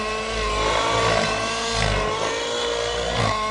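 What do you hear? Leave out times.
Align T-REX 700 nitro RC helicopter in flight: its two-stroke glow-fuel engine and rotor make a steady high whine that wavers slightly in pitch through the manoeuvres.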